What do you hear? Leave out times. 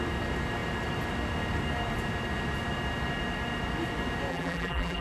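Tilt-tray tow truck's hydraulic winch running as it draws a sedan up the tilted tray: a steady whining hum with several held tones.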